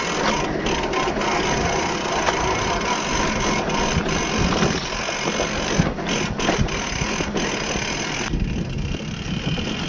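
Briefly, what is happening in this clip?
Mountain bike riding over a dirt singletrack: tyres rolling over the rough trail, with the chain and frame rattling and knocking irregularly over the bumps.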